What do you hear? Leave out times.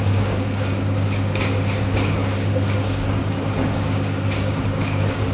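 Inside the car of an ED9M AC electric multiple-unit train under way: a steady low hum with constant rattling and clicking from the moving car.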